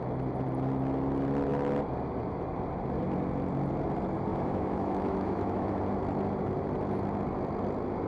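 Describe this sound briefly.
Motor scooter on the move.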